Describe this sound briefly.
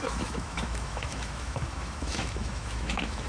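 A group of people moving about: footsteps and shuffling, faint indistinct voices and scattered short knocks, over a steady low rumble.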